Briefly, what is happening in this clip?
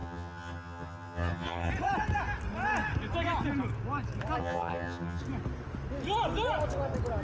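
Football being kicked and bouncing on artificial turf: several sharp thuds scattered through, between players calling out to one another across the pitch.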